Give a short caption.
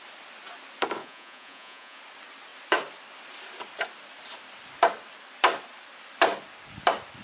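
A tool chopping into wood over and over in sharp single strikes.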